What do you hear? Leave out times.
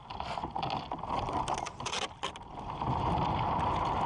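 Plastic kayak hull pushing through thin broken lake ice.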